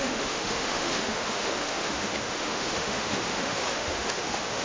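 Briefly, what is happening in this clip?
Water polo players swimming and splashing in a pool, a steady wash of churned water with a few faint clicks.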